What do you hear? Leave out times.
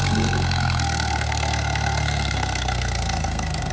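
Farm tractor's diesel engine running steadily under heavy load, hauling a high-stacked trailer of sacks.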